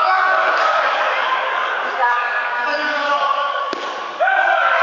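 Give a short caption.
Voices echoing in a large wood-floored sports hall.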